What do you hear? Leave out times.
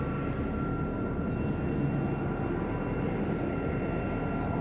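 Two diesel locomotives, BL33 leading, hauling a loaded grain train slowly up a grade toward the listener.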